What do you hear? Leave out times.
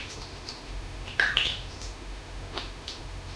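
Sticks of yeast dough deep-frying in hot oil in a frying pan, a dense sizzle of small crackles and pops. A handful of sharper knocks come as a metal spoon turns the sticks against the pan.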